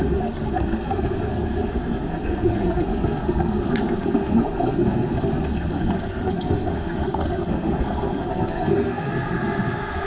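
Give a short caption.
Steady, muffled underwater rumble picked up through a GoPro's sealed waterproof housing while diving over the reef.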